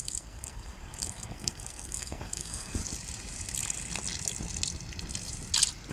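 Water trickling onto a campfire's hot embers and ash, which hiss faintly and crackle as they steam: the fire being doused out.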